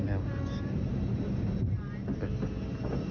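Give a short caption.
Steady droning hum inside a parked airliner's cabin, slowly growing louder toward the open front door, with passengers' voices murmuring.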